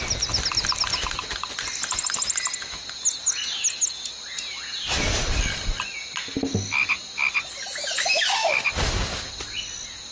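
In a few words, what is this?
frog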